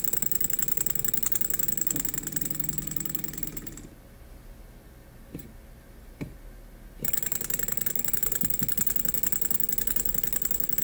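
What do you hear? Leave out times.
Homemade free-piston Stirling engine running, heated by a small flame at one end of its tube, its piston rattling rapidly back and forth.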